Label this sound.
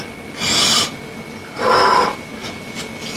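breathing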